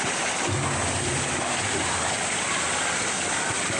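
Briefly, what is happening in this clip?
Steady rush of running water in a polar bear's pool enclosure.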